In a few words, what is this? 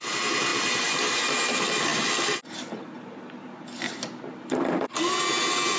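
hand mixer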